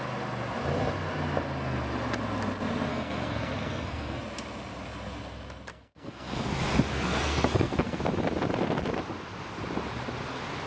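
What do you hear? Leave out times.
Tuned Audi RS6's twin-turbo V8 through a Milltek exhaust, revving and accelerating hard, its pitch climbing and dropping with gear changes over several separate runs.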